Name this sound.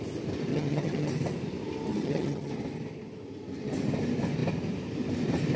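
train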